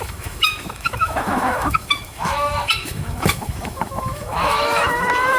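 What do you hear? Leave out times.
Mixed flock of chickens and guinea fowl calling: short loud calls one after another throughout, with clucking between them.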